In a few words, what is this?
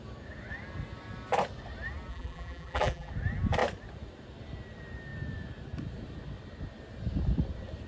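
nailing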